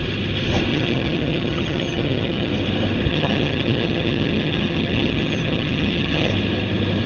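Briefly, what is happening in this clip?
Double Eagle E579 RC bulldozer running, a steady mechanical engine-like drone with a held whine.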